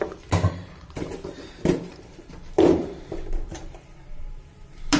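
A steel spoon clinking against a steel pan of water as it is stirred: a few scattered knocks, the loudest about two and a half seconds in.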